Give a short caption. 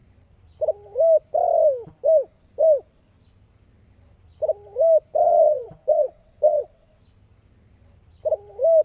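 Spotted dove (tekukur) calling in its 'kuk 2' style.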